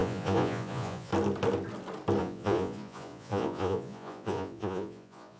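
Water drops falling from drip lines onto hand drum heads, striking in an uneven rhythm of about two or three hits a second. Each hit rings briefly with a low drum tone.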